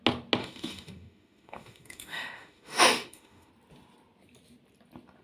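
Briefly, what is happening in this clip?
Close-up eating sounds of rice and potato-okra curry being eaten by hand.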